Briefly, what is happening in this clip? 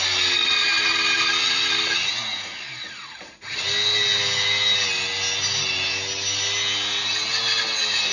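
Small corded handheld power tool, a sander or planer, running along the face of a plywood sheet: a steady motor whine with a hiss of abrasion.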